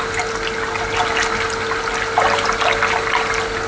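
Whisk stirring thin cocoa milk pudding in a stainless steel pot: the liquid sloshes, with irregular small clicks and scrapes of the whisk against the pot. A faint steady hum runs underneath.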